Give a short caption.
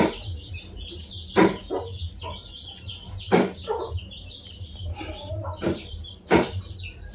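Raw duck intestines being handled in a steel basin.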